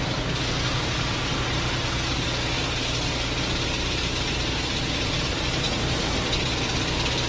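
Steady faint hiss with a low hum underneath, unchanging throughout: the background noise of an old videotape soundtrack.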